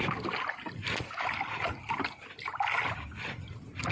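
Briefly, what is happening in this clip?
Water sloshing and slapping against the hull of a small outrigger boat, with irregular sharp knocks and clicks throughout.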